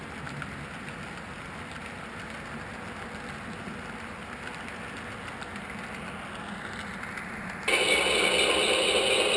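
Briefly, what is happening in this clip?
HO scale model freight train rolling past on its track: a steady low clatter of the cars' wheels on the rails.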